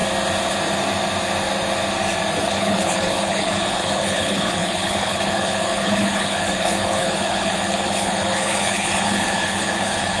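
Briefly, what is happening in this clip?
Electric bakery dough mixer running steadily, its motor whining with a faint regular pulse as the hook kneads a large batch of stiff bread dough in the steel bowl.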